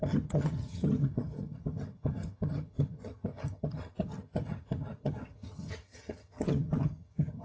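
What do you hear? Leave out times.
Scissors handle tapping over and over on a freshly glued carpet patch against a refrigerator box's plastic liner, pressing the patch down onto the glue.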